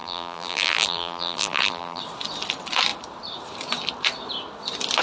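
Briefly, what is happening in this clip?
Weeds being pulled up by gloved hands.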